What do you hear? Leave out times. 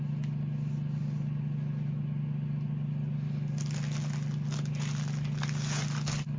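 A steady low hum.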